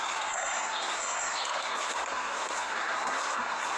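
Steady outdoor hiss through a phone microphone, with scattered clicks and a few short high chirps.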